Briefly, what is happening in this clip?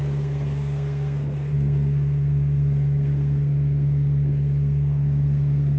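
Tour boat's engine running with a steady low drone, heard on board.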